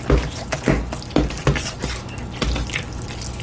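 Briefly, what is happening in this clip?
A fork stirring a moist dressing mixture in a stainless steel mixing bowl.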